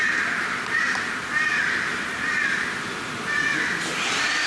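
A bird calling over and over, a harsh call about once or twice a second, with two sharp taps about a second in. Near the end a motor winds up into a rising whine that levels off.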